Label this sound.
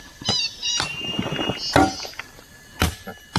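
wood chopping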